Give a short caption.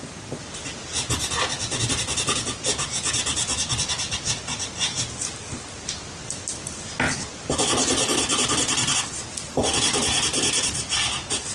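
Soft colouring strokes on paper: a pen tip scratching rapidly back and forth in short spells.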